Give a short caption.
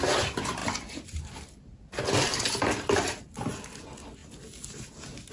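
Rustling and handling of nobilis (noble fir) branches being pushed into a floral foam arrangement, in irregular bursts.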